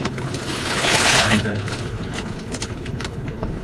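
Car running, heard from inside the cabin: a steady low engine hum, with a loud burst of hissing noise for about a second near the start, and a few faint clicks.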